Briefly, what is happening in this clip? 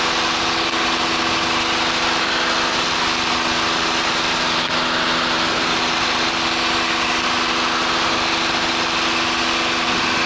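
Cessna 172 Skyhawk's piston engine and propeller droning steadily in the climb after takeoff, heard inside the cockpit as an even hum with a steady pitch.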